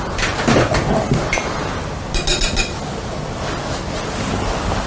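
Glass mixing bowl and spatula giving a few light clinks while cake batter is poured out, with a quick run of about five clinks a little before halfway; otherwise quiet.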